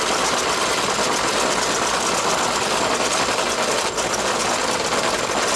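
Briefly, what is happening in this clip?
Hamilton Beach blender motor running flat out with a steady whine.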